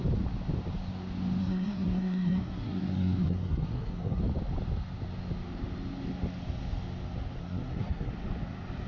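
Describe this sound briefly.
John Deere LX176 lawn tractor engine running steadily while mowing.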